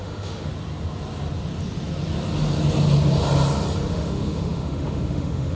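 Kubota two-wheel tractor's single-cylinder diesel engine running steadily, swelling louder for a second or so about two and a half seconds in before settling back.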